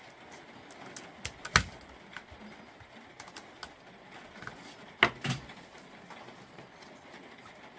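Screwdriver and metal pick prying at the circuit board of a Makita 18V battery pack, giving two pairs of sharp clicks, about one and a half seconds in and again about five and a half seconds in, with faint small ticks between.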